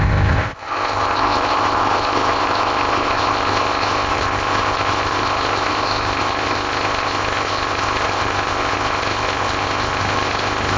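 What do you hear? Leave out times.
Heavy truck engine idling.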